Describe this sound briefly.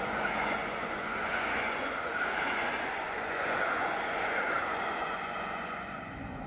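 Passenger coaches rolling past with wheel-and-rail clatter that fades away.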